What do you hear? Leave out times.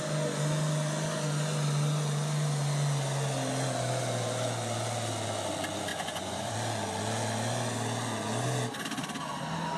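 Diesel Pro Stock Farmall tractor engine running flat out under load as it pulls a weight-transfer sled.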